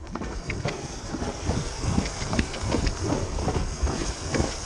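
A horse's hooves splashing through shallow water in repeated strokes as it crosses a cross-country water jump, with wind buffeting the helmet-mounted microphone.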